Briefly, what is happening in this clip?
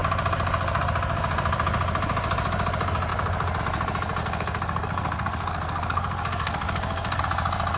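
Small single-cylinder engine of a mini tractor / power tiller running steadily at an even speed.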